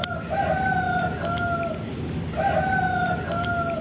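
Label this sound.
rooster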